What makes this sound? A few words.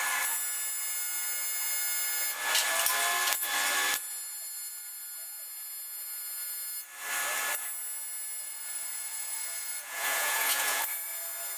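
TIG welder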